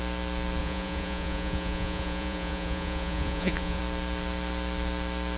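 Steady electrical mains hum in the recording, with a faint click about three and a half seconds in.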